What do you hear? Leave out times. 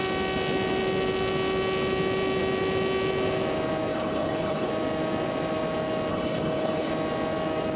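Motor and propeller of the camera aircraft running steadily: a whining tone over wind rush.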